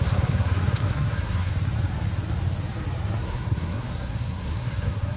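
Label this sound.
motor vehicle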